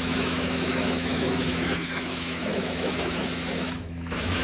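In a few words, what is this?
pressure washer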